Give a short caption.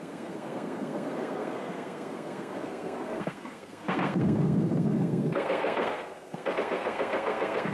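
Machine-gun fire in rapid bursts.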